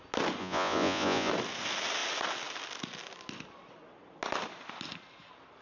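Aerial fireworks going off. First comes a quick string of bangs over crackling for about three seconds. After a quieter spell there are a few single bangs, and a loud one near the end.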